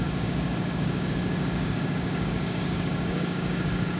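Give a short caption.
Steady mechanical hum of workshop machinery running.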